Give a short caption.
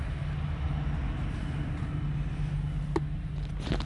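A vehicle driving, its steady engine and road rumble heard from inside the cab.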